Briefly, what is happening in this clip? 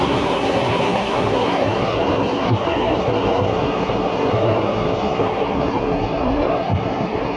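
Steady rush of flowing water that grows gradually louder.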